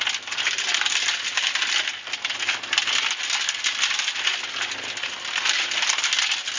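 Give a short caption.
Concrete mixer running, its turning drum rattling and crunching with gravel and concrete mix inside.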